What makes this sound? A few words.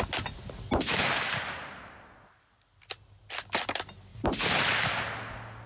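rifle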